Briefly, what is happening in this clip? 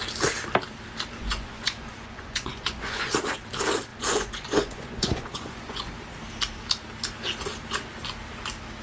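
Close-miked chewing and biting of braised lamb leg meat: many irregular smacks and clicks of the mouth as it is eaten.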